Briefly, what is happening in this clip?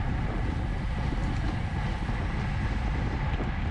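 Wind rushing over a racing bicycle's camera microphone at about 30 to 33 mph: a steady, deep rush that does not let up.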